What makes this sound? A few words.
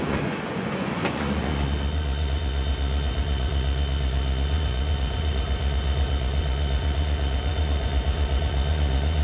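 diesel locomotive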